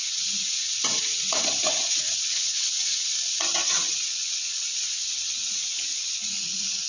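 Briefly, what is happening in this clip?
Chopped onion, capsicum and carrot sizzling in hot oil in a metal kadhai while a perforated metal spatula stirs them, scraping and knocking against the pan.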